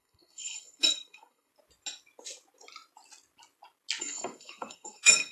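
Metal forks clinking against ceramic bowls, with soft eating sounds from noodles between. One sharp clink comes about a second in, and the loudest comes near the end after a cluster of small clatters.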